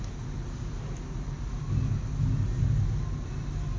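A steady low machine hum and rumble, with a faint click shortly after the start.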